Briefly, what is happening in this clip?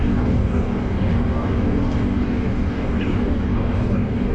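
Steady drone of a Case IH Axial-Flow combine heard from inside its cab while it harvests soybeans, engine and threshing machinery running under load.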